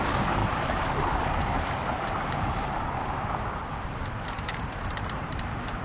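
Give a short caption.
Riding noise from a road bicycle crossing a brick street onto a concrete sidewalk: steady wind rush on the camera microphone over tyre rumble.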